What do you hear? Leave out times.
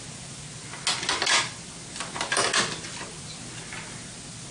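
Plastic stylus of a child's toy magnetic drawing board tapping and clicking against the board as she draws, a handful of sharp clicks spread unevenly through, over a faint steady low hum.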